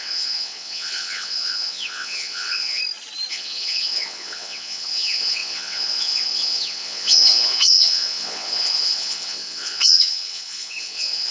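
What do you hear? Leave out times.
Several birds calling and chirping at once: a high, steady note repeated over and over with short gaps, many quick chirps and falling whistles, and about seven loud, sharp calls spread through.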